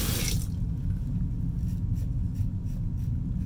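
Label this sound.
sink tap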